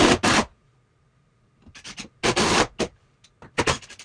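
Cordless drill-driver driving screws into timber studwork, in three short bursts, the last the briefest.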